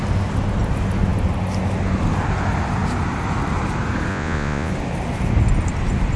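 Steady low outdoor rumble, with a wider hiss that swells and then fades between about two and five seconds in.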